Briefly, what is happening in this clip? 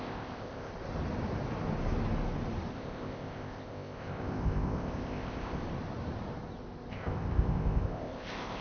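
Ocean waves breaking in surf.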